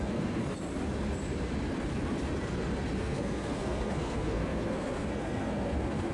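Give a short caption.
Freight train cars of a mixed manifest rolling past close by: steel wheels running on the rails in a steady, loud, unbroken noise.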